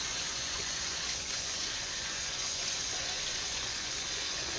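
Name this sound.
water tap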